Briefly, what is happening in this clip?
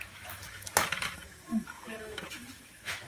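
A ladle knocking and clinking against the sides of a metal wok as noodles in broth are stirred: scattered sharp knocks.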